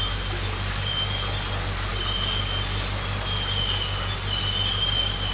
SBG, Font de la Teula - tractor arando
Ambiente en el sendero, a su paso por la fuente de la Teula. Insectos, algunas aves y un sonido peculiar, los chirridos de un tractor que se encuentra arando en un campo cercano.